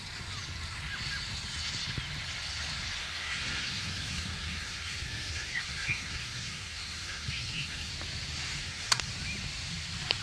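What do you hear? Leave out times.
Small birds chirping often over a faint low rumble and hiss from the distant steam locomotive J549, a 2-8-0, as it gets under way with steam blowing from its cylinders.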